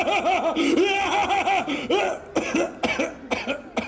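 Children's voices laughing in quick, repeated bursts at several pitches at once. In the second half this breaks into separate short, sharp, cough-like bursts.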